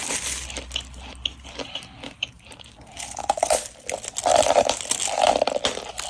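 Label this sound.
chewing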